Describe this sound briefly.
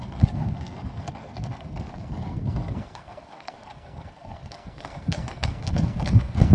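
Several horses' hooves clip-clopping at a trot on a wet tarmac road, many quick strikes overlapping. A low rumble comes and goes underneath.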